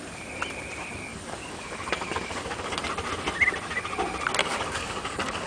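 Muscovy ducklings nibbling and pecking at a hand, their bills making scattered small clicks along with rustling in the straw litter. A few faint, thin peeps come through, one long one about half a second in and shorter ones later.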